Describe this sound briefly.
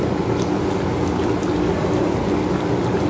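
Chicken gravy bubbling in a pan.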